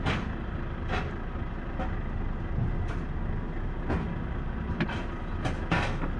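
Semi-truck cab rumble as the truck creeps along the flatcars of a Rola rolling-highway train, with sharp knocks about once a second as it rolls over the wagon deck.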